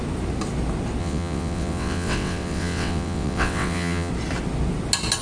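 Metal spoon stirring a thick saluyot (jute leaf) stew in a metal pot, with light scrapes and clicks now and then and a quick run of louder, ringing clanks against the pot near the end. A steady low hum runs underneath.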